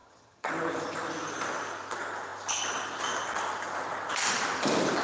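Table tennis ball being struck by rackets and bouncing on the table in a rally, with short sharp pings and clicks, against the general noise of a playing hall. It follows a moment of near silence at the very start.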